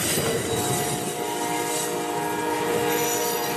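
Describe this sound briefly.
Amtrak passenger train pulling out of the station.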